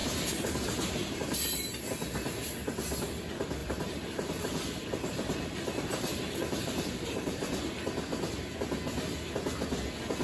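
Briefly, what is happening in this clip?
Covered hopper cars of a freight train passing at speed.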